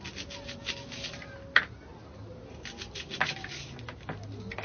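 Kitchen knife slicing through a head of cabbage held in the hand, a run of short crisp crunching cuts, with one sharper click just under two seconds in.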